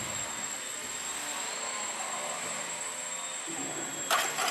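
Small electric RC aerobatic plane's motor and propeller whirring as it flies, its pitch gliding up and down with the throttle. A short, loud clatter comes near the end.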